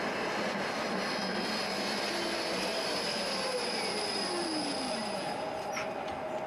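Vario LF2/2 IN low-floor electric tram arriving and slowing to a stop. A steady high-pitched whine is joined by a lower electric whine that falls in pitch as the tram brakes; it gives way, about five and a half seconds in, to a steady hum and a few light clicks as the tram halts.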